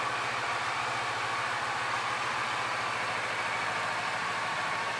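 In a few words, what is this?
motorcycle engine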